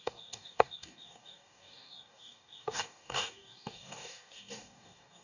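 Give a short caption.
Cleaver mincing garlic on a round wooden chopping block.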